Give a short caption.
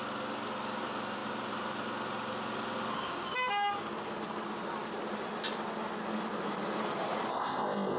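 Miniature steam locomotive hissing steam as it moves off with passengers.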